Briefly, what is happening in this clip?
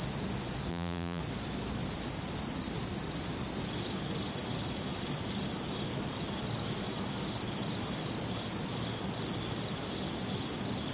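Crickets chirping in a faint, steady high-pitched trill.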